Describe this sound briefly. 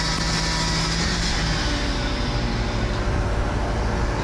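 Engine running steadily.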